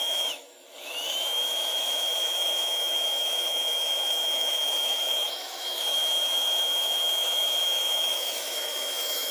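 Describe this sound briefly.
Cordless electric blower running flat out with a steady high whine over a rush of air.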